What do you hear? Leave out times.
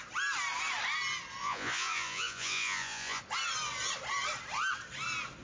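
FPV racing quadcopter's brushless motors and propellers whining in flight, the pitch sweeping rapidly up and down with throttle and dropping sharply several times as the throttle is chopped. The motor sound is crisp.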